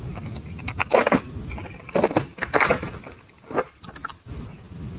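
Clear plastic packaging bag crinkling in short bursts as it is handled, loudest about a second in and again near three seconds.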